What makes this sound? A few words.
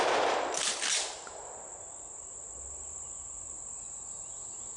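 shotgun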